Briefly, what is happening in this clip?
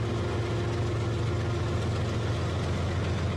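Diesel locomotive engine running steadily at close range, a loud, even low hum.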